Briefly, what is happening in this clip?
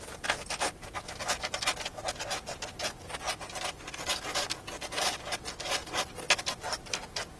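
Small metal strap clasps clicking against one another and scraping on a cutting mat as they are slid aside by hand and counted.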